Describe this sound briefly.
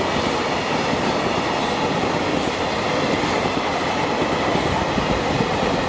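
An EF65 electric locomotive hauling a long container freight train past.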